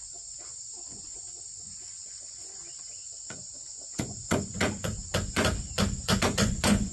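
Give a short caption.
Hammering.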